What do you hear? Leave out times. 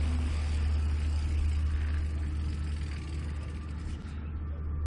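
Riding noise from an e-mountain bike on the move: a steady low rumble of wind and tyres.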